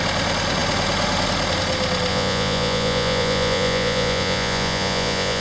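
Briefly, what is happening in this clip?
Freshly rebuilt Willys F134 four-cylinder F-head engine in a 1962 CJ5, idling steadily with an even rapid pulse soon after being started.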